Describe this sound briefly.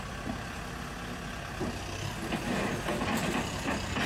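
Heavy construction-vehicle diesel engine running steadily.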